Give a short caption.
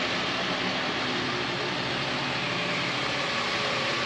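Truck crane's diesel engine running steadily while it holds a fiberglass pool shell on its slings.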